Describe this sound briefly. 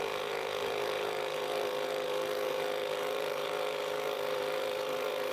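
Cordless impact driver hammering a long 5-inch lamination screw into a stack of three LVL beams.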